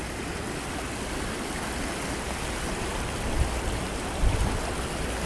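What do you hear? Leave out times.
Shallow river water rushing through the gaps between concrete stepping stones: a steady, full hiss of flowing water that starts abruptly.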